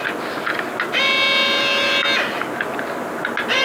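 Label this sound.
toy motor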